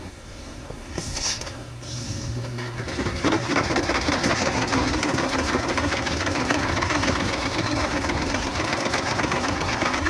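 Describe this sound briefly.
Electric home sewing machine stitching a seam through layers of heavy reflective tarp.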